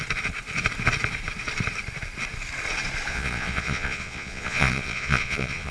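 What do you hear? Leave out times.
Mountain bike riding fast down a dirt trail: wind buffeting the microphone and tyres rolling over the ground, with frequent short knocks and rattles from the bike over bumps, and a steady high buzz underneath.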